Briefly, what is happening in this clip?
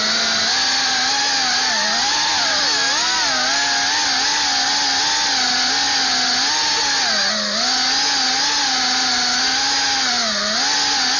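FPV racing drone's motors and propellers buzzing loudly, the pitch dipping and rising again and again as the throttle changes.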